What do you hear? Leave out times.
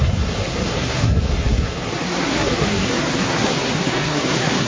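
Storm-force wind blowing steadily.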